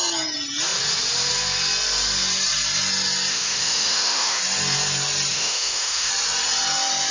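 Electric drill with a wire brush scrubbing rust off the sheet-metal edge of a washing machine cabinet. Near the start the drill slows, its motor pitch falling, then it starts up again about half a second in and keeps brushing steadily.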